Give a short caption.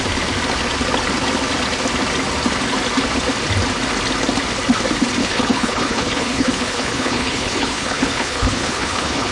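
Water pouring steadily into a koi pond, a continuous rushing and splashing.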